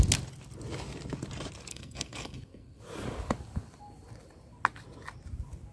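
Rustling and small crunches of dry leaves and stony soil as a white wild mushroom is cut free with a knife and pulled out by hand. There are a few sharp clicks along the way.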